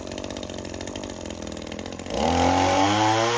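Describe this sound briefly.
Echo PPT-2620 pole saw's 25cc two-stroke engine running, mostly idling with a wavering pitch.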